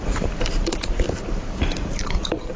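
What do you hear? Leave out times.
Close-miked eating of soft cream cake from a spoon: chewing and wet mouth sounds with many short, irregular clicks.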